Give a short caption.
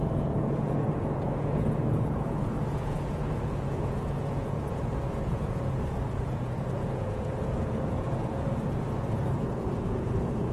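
Vauxhall Corsa driving along a country road.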